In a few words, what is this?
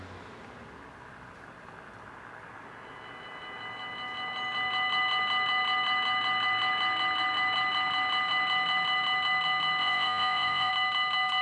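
crossing bell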